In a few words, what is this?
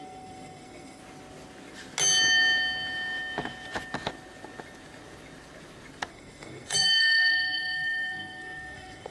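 alarm clock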